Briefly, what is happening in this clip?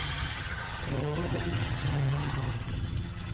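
Distant rally car engine running through the snow course.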